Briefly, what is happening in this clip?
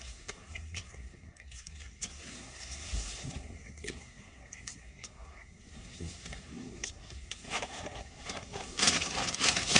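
Two people chewing mouthfuls of McChicken sandwich, with small crunches, clicks and smacks of eating.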